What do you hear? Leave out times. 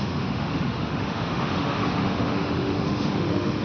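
Steady wash of breaking surf and wind, with a few short high bird chirps.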